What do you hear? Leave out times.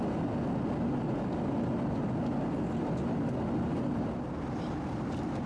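Steady cabin noise inside a Boeing 737-700 at cruise: an even rush with a low drone underneath, shifting slightly in level a few times.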